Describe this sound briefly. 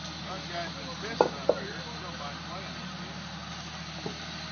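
Off-road vehicle engine idling steadily.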